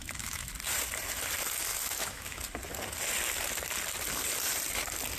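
Footsteps crunching through dry leaf litter on the forest floor, in uneven steps about once a second. Faint at first, louder from about a second in.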